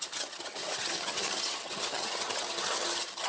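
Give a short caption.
Aluminum foil crinkling and rustling as a sheet is folded and creased by hand into a packet.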